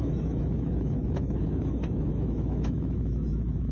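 Loud, steady low rumble of an Airbus A321 heard from inside its passenger cabin, with a few faint clicks over it.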